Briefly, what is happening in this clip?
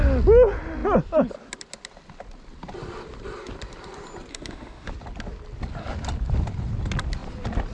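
Santa Cruz 5010 mountain bike rolling down a dirt forest trail.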